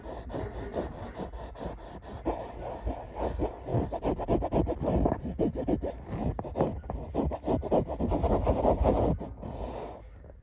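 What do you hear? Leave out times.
A cat rubbing and scratching against a wooden bed-frame rail and carpet close to the microphone.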